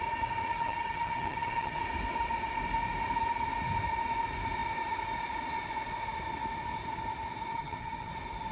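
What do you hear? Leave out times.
CRH 'Harmony' high-speed electric train pulling out of the station, its traction motors whining over the rumble of the wheels.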